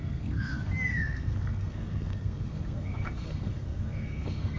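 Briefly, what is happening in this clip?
Birds calling: repeated short chirps and whistled notes.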